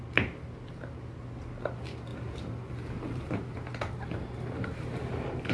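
A Shiba Inu puppy gnawing on a Petstages antler-style chew toy: faint, irregular clicks of teeth on the hard toy, the sharpest just under half a second in.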